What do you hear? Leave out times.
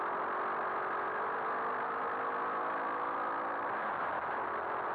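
Skyteam Monkey 125 cc single-cylinder four-stroke engine under way, pulling up through the gears.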